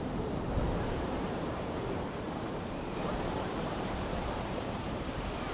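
Steady wash of surf on a sandy beach, mixed with wind rumbling on the microphone.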